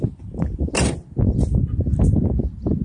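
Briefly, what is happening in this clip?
Handling noise and wind rumble on a handheld phone microphone while walking on parking-lot asphalt.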